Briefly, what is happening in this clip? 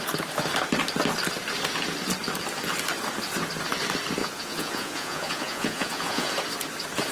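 Rolled newspaper tubes rustling and tapping against a cling-film-wrapped plastic basin as they are joined and woven by hand, in irregular light clicks and rustles.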